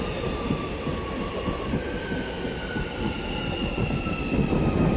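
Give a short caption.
Single-deck Transilien electric multiple unit running past along the platform.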